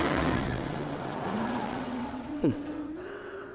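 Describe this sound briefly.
A car on the move.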